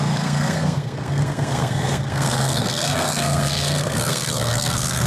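Racing powerboat engines running at speed as the boats pass close by, growing louder about two seconds in, with a strong hiss over the engine note. The engine note drops in pitch near the end as a boat goes by.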